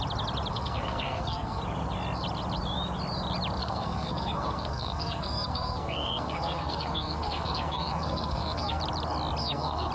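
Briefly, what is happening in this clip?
Many small birds chirping and twittering continuously.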